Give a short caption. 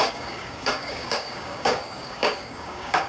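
3D-printed nylon (Diran) air hockey mallets striking a nylon puck back and forth across a wooden tabletop.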